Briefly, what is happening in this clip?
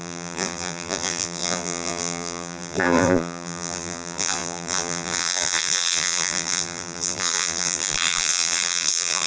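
Hockey card packs and cards being handled.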